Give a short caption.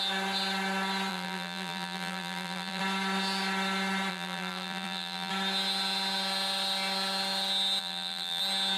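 Router spindle of a homemade manual copy router running steadily while its fine engraving bit cuts grooves into a wooden board: a steady motor hum, with a higher cutting hiss that swells at times as the bit bites.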